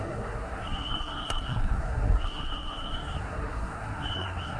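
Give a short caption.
A bird's thin whistled notes, three of them.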